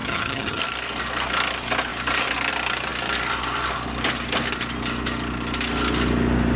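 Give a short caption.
A PTO-driven Woodland Mills WC88 wood chipper, powered by an 80 hp John Deere tractor, running with a steady engine drone.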